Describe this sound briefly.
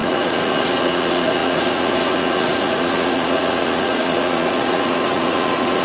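Steady hum of an Excel CNC vertical machining centre with the spindle stopped, from its fans, pumps and drives, with several fixed tones.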